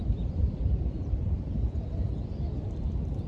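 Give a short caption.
City park ambience: a steady low outdoor rumble with faint bird chirps.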